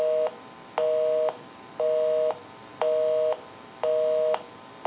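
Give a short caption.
Western Electric 302 rotary dial being turned and let go digit by digit, each digit a burst of clicking as the dial runs back.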